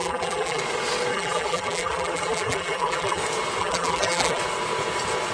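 KitchenAid tilt-head stand mixer running at a steady speed, its flat beater creaming softened butter and sugar in a stainless steel bowl. The motor gives an even hum with a steady whine.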